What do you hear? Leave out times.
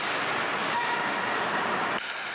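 Ice hockey rink noise during play: skates scraping on the ice.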